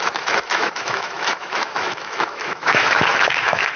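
Audience applauding at the end of a talk, a dense patter of many hands clapping that swells about three seconds in, with a few sharper knocks near the end.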